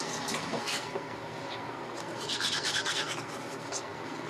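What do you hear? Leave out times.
A toddler brushing his teeth with a small manual toothbrush: the bristles scrub in short, scratchy strokes.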